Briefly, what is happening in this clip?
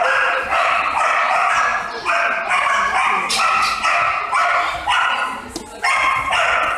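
A dog barking and yapping almost without pause, high-pitched and excited, with a couple of short breaks.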